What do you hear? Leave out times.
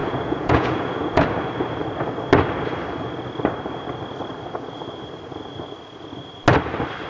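Fireworks going off.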